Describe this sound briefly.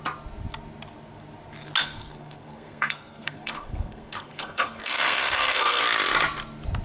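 Bolts being worked with tools: scattered ratchet clicks and clanks of metal parts.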